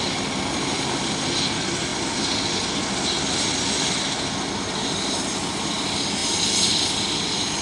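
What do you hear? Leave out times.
Turbine helicopter running on the ground.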